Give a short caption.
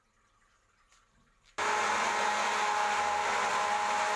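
A few light knocks as ice cubes go into a plastic jug.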